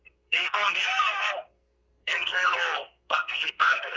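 Speech only: a voice talking over a telephone line, in three short phrases with brief pauses between them.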